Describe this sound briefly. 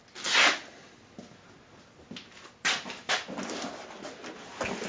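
Gear being handled on a cluttered metal workbench.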